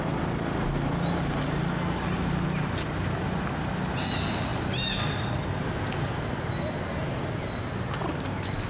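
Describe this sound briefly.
Outdoor ambience: a steady low hum under a noisy background.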